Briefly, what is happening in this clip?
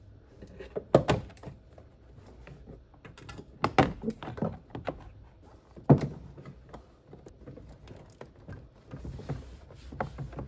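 Plastic car interior trim being worked by hand: scattered clicks and knocks as the kick panel and door-sill trim are pulled and snapped back over tucked wiring.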